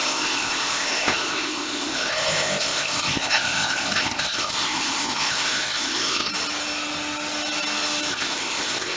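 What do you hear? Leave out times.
AEG Ergorapido cordless stick vacuum running steadily as it is pushed over carpet: a motor whine over a hiss of rushing air.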